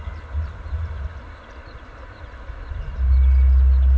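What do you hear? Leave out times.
Small birds chirping repeatedly in quick short notes over a low rumble.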